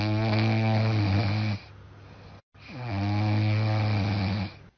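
A sleeping dog snoring: two long, droning snores, each lasting nearly two seconds.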